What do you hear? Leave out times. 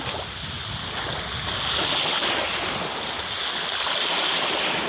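Small sea waves breaking and washing up over a beach of crushed shells.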